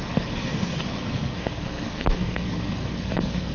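Steady hiss of an old film soundtrack with a handful of sharp clicks and pops, one much louder than the rest about two seconds in.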